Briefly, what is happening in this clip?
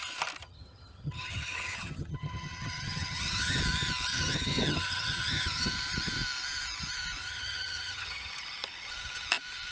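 Small electric motor and gear train of an Axial SCX24 micro crawler whining as it drives, with low knocks and thumps.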